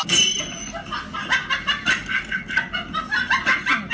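Rapid, chicken-like cackling in a string of short hoots, several a second, over a low rumble.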